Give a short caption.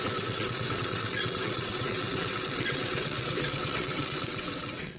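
SAHARA sewing machine stitching through cotton cloth in three runs, each winding up and easing off.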